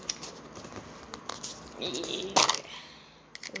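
Plastic toy capsule being twisted and prised open by hand: scattered small clicks and crinkles, with one sharp snap about two and a half seconds in.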